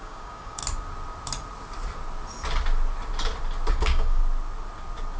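Scattered clicks of a computer mouse and keyboard: a couple of single clicks, then small clusters of keystrokes.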